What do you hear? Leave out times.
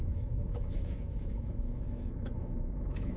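Car running, heard from inside the cabin.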